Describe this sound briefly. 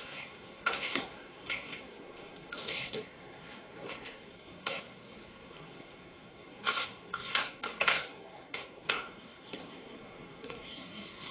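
Metal spoon scraping and knocking against a stainless-steel kadai in irregular strokes as cauliflower and potato pieces are stirred into a thick masala, over a steady low sizzle from the pan.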